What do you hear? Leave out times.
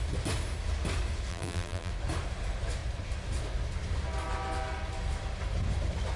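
Loaded covered hopper cars of a grain train rolling past.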